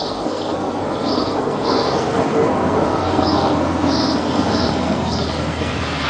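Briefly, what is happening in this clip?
Small birds chirping in short repeated calls while a car approaches along a country road.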